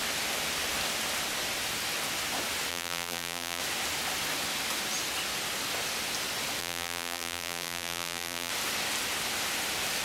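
Steady hiss of heavy rain falling on garden leaves. It drops abruptly to a softer level just before the end.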